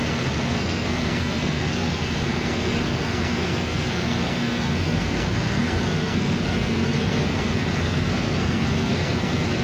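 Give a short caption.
Inside a 2007 New Flyer D40LFR diesel city bus under way: a steady drone of the engine and road noise fills the passenger cabin, with a constant low hum throughout.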